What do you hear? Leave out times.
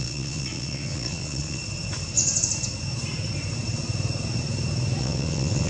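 Outdoor ambience.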